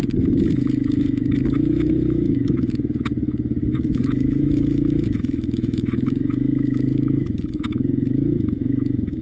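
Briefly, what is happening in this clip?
Honda CRF150F dirt bike's single-cylinder four-stroke engine running under load as it is ridden through snow, the revs rising and falling with the throttle.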